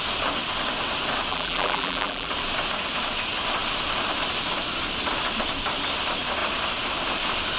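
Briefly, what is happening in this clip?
A huge flock of bramblings in woodland, thousands of birds whose massed calls and movement blend into a loud, steady, hissing din.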